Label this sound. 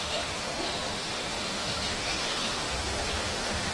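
birds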